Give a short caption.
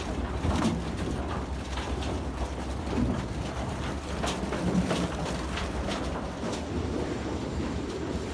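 A load of cassava roots tumbling and sliding out of a tipped truck bed in a continuous clattering rumble, with scattered knocks and a steady low machine drone underneath.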